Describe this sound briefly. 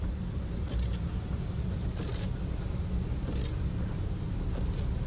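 Steady car-cabin rumble of engine and tyres while driving along a flooded road.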